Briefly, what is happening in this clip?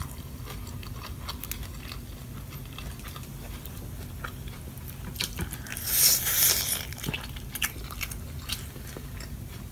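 Close-up chewing of a mouthful of Lao spicy long bean salad with sticky rice: irregular crisp crunches and wet mouth clicks.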